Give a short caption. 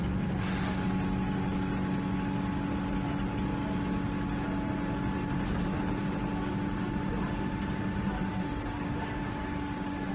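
VDL SB200 Wright Commander single-deck bus heard from inside the passenger saloon while running, its engine and drivetrain giving a steady hum with a held whine over it. A few knocks and rattles come from the body.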